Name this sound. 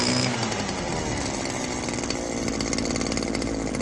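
brushcutter engine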